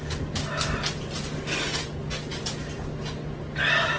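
A person chewing, with irregular wet mouth clicks and smacks, then a louder puff of breath through pursed lips near the end while eating a superhot chili piece.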